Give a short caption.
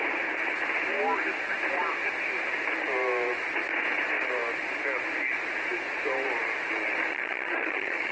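Single-sideband voice from a 40-metre amateur radio transceiver's speaker: another station talking through band noise, the audio thin and band-limited, with a few crackles of static.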